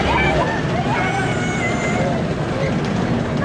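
Crowd voices and chatter around a WWII Ford GPA amphibious jeep, whose engine runs underneath with a low steady rumble as it moves slowly past.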